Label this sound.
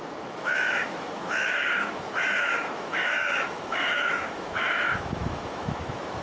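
bird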